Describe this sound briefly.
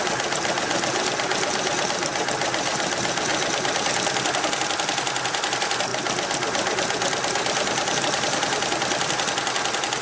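Richpeace computerised embroidery machine stitching sequins at speed: a rapid, steady clatter of needle strokes over a constant machine tone.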